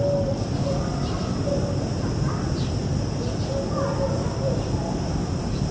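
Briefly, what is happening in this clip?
Outdoor nature ambience: a steady high-pitched insect drone.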